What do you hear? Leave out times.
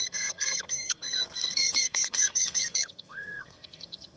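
European roller nestlings begging in the nest: a loud, dense chorus of fast, repeated high calls.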